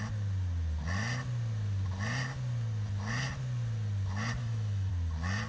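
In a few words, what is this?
car exhaust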